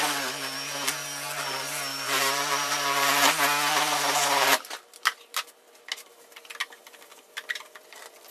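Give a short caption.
Handheld Craftsman electric buffer-polisher running with a wool bonnet against a plastic headlight lens, working rubbing compound into the haze with a steady motor hum.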